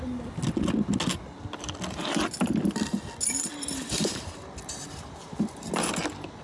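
Leaves and branches of a pear tree rustling and clattering in a few short bursts as a long pole is poked and shaken among them.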